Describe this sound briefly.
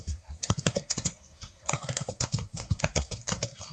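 Computer keyboard typing in several short bursts of keystrokes with brief pauses between them.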